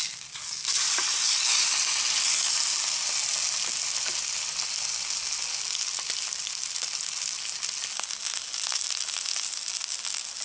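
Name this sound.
frying steak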